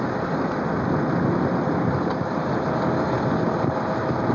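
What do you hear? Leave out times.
Sport-fishing boat's engine running steadily, with sea and wind noise.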